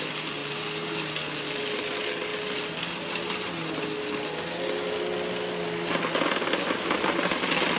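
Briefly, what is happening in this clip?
Riccar bagged upright vacuum running on carpet, its motor humming with a tone that wavers in pitch, while it sucks up fine dirt and crunchy debris that clicks and rattles through the nozzle.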